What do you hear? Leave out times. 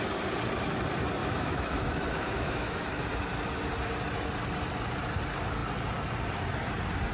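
Cadillac XT4's 2.0-litre turbo engine idling steadily, a low even rumble.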